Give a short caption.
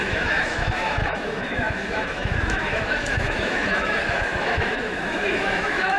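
Crowd chatter and overlapping indistinct voices in a large gym hall, with a few low thuds.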